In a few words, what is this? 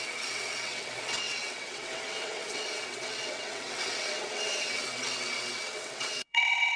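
telephone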